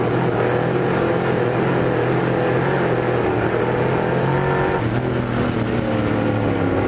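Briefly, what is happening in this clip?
Spec Sportsman dirt-track race car's engine running, heard from inside the cockpit, its pitch shifting up and down several times as the throttle is worked around the track.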